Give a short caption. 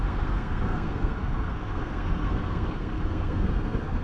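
Honda XRE300's single-cylinder engine running at highway speed, under heavy wind rush on the helmet-mounted microphone.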